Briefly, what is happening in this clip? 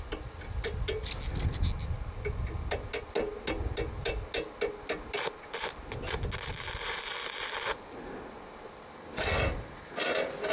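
Arc-welding electrode being tapped and scratched on a metal plate to strike an arc with a SUZUKID IMAX80 welder: a string of sharp clicks and crackles.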